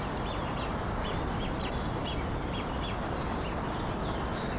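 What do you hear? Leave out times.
Outdoor lakeside ambience: a steady hiss with many quick, high bird chirps over it and a few sharp clicks.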